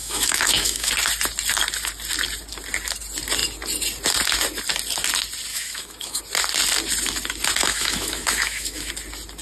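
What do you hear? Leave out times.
Pasted gym chalk blocks being snapped and crushed by hand, giving irregular sharp crunches and cracks as the hard chalk breaks into chunks and powder.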